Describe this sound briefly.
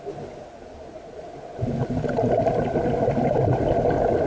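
Scuba diver breathing through a regulator underwater: slow breath cycles, each a short hiss of inhaling through the demand valve and a long bubbling rush of exhaled air, three exhalations in all.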